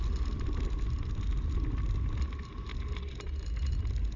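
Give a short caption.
Mountain bike riding fast over a dirt forest trail: constant wind rumble on the mic, the bike rattling and knocking over roots and stones, and a high buzz that comes and goes several times.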